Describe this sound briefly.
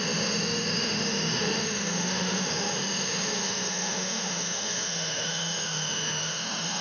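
International Harvester diesel pulling tractor running at full throttle under heavy load while dragging a weight-transfer sled, with a steady, high-revving engine note.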